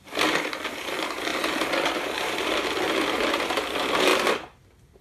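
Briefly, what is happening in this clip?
Hand-pushed Hurricane Spin Broom floor sweeper rolling over a hard floor, its geared roller brush and two spinning edge-cleaning discs whirring as it sweeps up fine sand. It comes in several pushes with short pauses between.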